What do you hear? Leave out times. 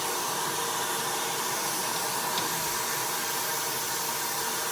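Steam hissing steadily from the standing WD Austerity 0-6-0 saddle tank locomotive 75008 'Swiftsure', one loud, even hiss that never lets up.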